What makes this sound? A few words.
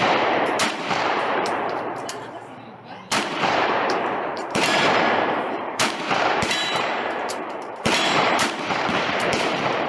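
pistol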